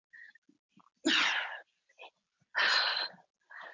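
A woman breathing hard from exertion: two sharp, forceful exhales about a second and a half apart, then a fainter one near the end.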